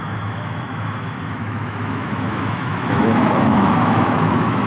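Road traffic: a steady hum of vehicles, with one approaching and growing louder about three seconds in.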